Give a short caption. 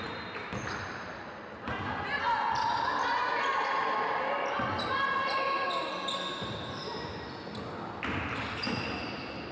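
A basketball game in an echoing sports hall: the ball bouncing on the court floor amid loud shouting voices that swell and fade through the play.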